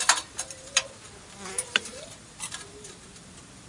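Metal tea things clinking on a tea tray: a quick run of sharp clinks with a brief metallic ring in the first second, another near two seconds in. A short wavering buzz runs in between.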